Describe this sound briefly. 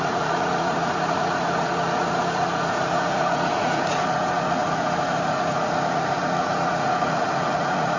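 Milling machine running steadily, a constant motor and spindle drone with several steady tones.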